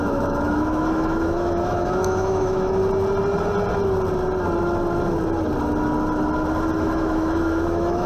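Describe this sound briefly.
Restrictor-class winged micro sprint car's engine heard from inside the car while racing on a dirt track.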